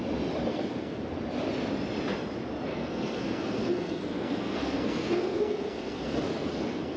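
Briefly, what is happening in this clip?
Freight train cars passing close at speed: a steady loud rumble of steel wheels on the rails, with repeated clicks and clacks from the wheels.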